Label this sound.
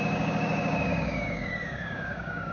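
diesel engine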